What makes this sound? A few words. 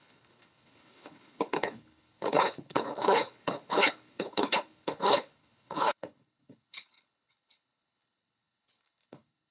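hand file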